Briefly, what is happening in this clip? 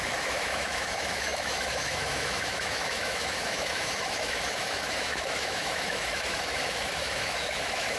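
Water of a small stream running and spilling through a beaver dam of sticks, a steady rushing trickle.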